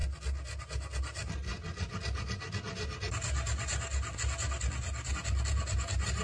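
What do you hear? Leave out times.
Fine-toothed handsaw cutting back and forth through a small wooden dowel clamped in a vise.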